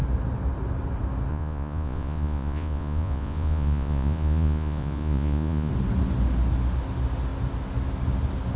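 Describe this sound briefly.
Steady low rumble of New Shepard's BE-3 hydrogen-oxygen rocket engine firing during ascent, with a faint steady hum under it.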